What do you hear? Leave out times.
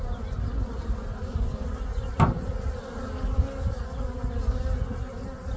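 Steady insect buzzing over a low, uneven rumble.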